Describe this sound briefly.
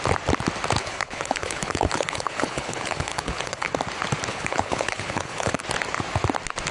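Heavy rain falling steadily on dense vegetation and ground, a thick patter of countless drops.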